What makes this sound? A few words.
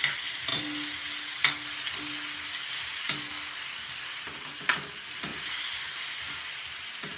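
frying food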